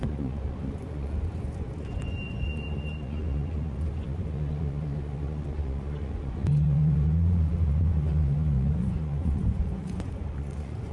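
Low rumble of street traffic, with a vehicle engine running louder for about two seconds past the middle.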